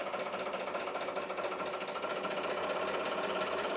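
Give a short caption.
Hydraulic press pump running with a fast, even pulsing, growing gradually louder as it builds tension load on a steel connecting rod.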